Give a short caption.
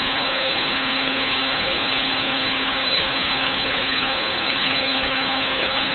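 Steady electrical hum over an even hiss, with no other sound. The lowest hum tone pulses slowly and evenly.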